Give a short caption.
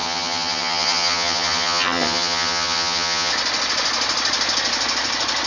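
Diesel engine of a 1993 International 9400 dump truck idling with a steady clatter.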